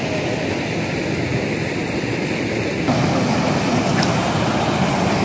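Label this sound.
wind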